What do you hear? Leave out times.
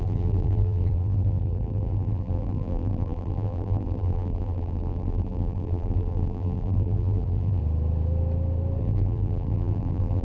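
Triumph GT6 Mk2's two-litre straight-six running under load on a steady climb, its note rising several times as the car pulls through the gears.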